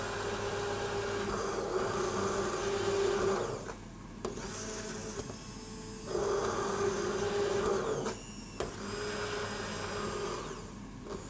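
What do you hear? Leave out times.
Braun MultiQuick 9 immersion blender puréeing soup in a steel saucepan.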